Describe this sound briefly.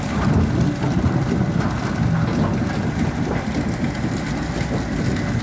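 Grimme Rexor 630 self-propelled sugar beet harvester unloading its bunker on the move: a steady clatter of sugar beets tumbling off the unloading conveyor into a trailer, over the low running of the machine.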